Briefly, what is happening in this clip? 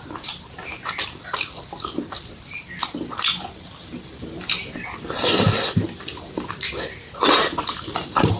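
Close-miked chewing and lip-smacking of a mouthful of fish curry and rice, many short wet clicks at an uneven pace.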